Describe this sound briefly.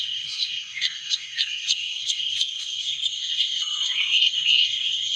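Small songbird calling.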